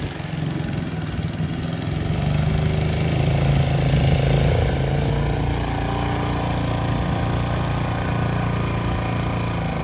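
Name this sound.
lawn mower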